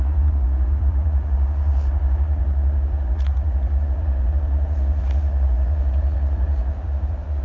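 Low, steady rumble of an approaching BNSF freight train's diesel locomotives.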